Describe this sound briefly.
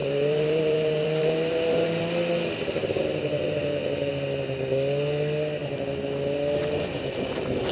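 Snowmobile engine running at low revs.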